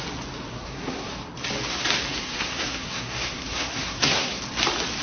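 Plastic wrapping crinkling and rustling as wrapped office-chair parts are handled, with a brief lull about one and a half seconds in.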